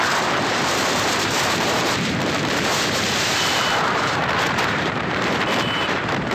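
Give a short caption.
Loud, steady wind buffeting on the microphone of a camera on a moving road vehicle, with the vehicle's running and road noise underneath.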